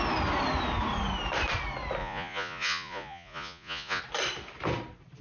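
Shark NV360 Navigator Lift-Away upright vacuum switched off, its motor winding down with a falling whine over about two seconds. Then a series of sharp plastic clicks and knocks as the dust canister is unlatched and lifted off the vacuum.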